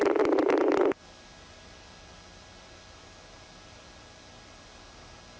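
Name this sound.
police radio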